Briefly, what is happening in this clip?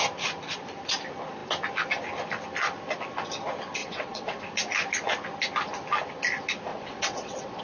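Close-miked eating of spicy sauced chicken feet: a mouth gnawing and sucking skin off the bones, giving irregular sharp smacks and clicks.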